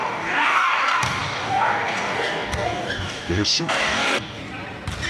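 Volleyball rally on an indoor court: the ball is struck several times, sharp slaps a second or two apart, with short squeaks of shoes on the court floor.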